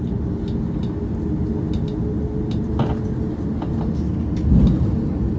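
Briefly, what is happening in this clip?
Cabin sound of an Airbus A340-600 taxiing onto the runway: a steady hum from its four Rolls-Royce Trent 500 engines at low power, with occasional light clicks and knocks inside the cabin.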